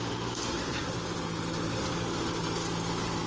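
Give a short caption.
Small farm tractor's engine running steadily while it tows a trailer through a grassy field.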